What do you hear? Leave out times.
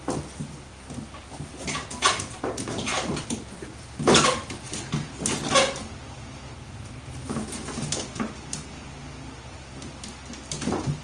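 Two small dogs play-fighting: scuffling and knocking of paws on a hard floor, with short dog whimpers and yips at irregular moments.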